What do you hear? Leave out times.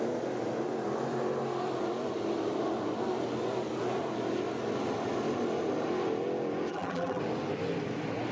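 A field of dirt late model race cars racing on a dirt oval, their V8 engines making a dense, steady wall of noise. Overlapping engine pitches rise and fall as cars power off the corners and pass.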